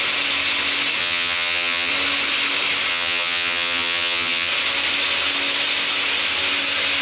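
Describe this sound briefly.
Steady machine noise: a continuous hiss with a low hum underneath, unchanging throughout.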